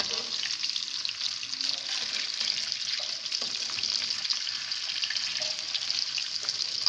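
Fish steaks shallow-frying in hot oil in an aluminium karahi: a steady sizzle full of small crackles. A slotted spatula gives occasional light scrapes and taps as the pieces are turned over.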